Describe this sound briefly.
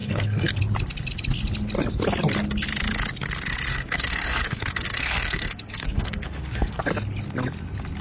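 Small metal clicks and knocks of a wrench and hardware as the taillight and blinker bracket is bolted onto a Honda Ruckus scooter.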